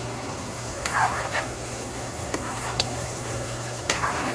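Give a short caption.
Chicken leg curry sizzling in a frying pan while a spoon stirs it, scraping and knocking against the pan a handful of times, over a steady low hum.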